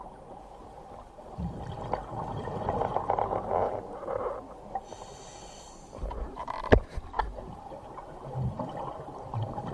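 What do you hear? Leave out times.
Scuba regulator breathing heard underwater.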